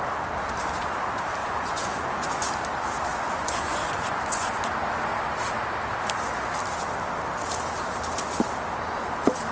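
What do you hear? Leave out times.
Steady outdoor background hiss with a few scattered sharp snaps and rustles, as of footsteps through dry twigs and leaf litter in woodland undergrowth.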